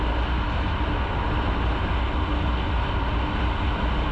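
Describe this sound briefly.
Motorcycle riding on the road, with engine and wind noise.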